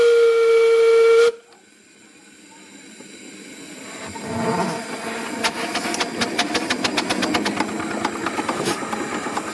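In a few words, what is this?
steam engine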